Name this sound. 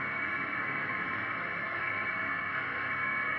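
electrical hum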